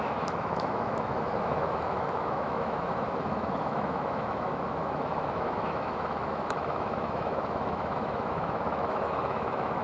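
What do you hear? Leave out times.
AAV7 amphibious assault vehicles' diesel engines and tracks running as the vehicles drive up out of the sea and along a sand beach: a loud, steady mechanical noise.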